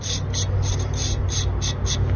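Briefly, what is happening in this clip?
A power-tool wire wheel scrubbing carbon off a chainsaw's exhaust deflector and spark arrestor screen: a steady motor hum under fast, rasping scrapes that come in several runs.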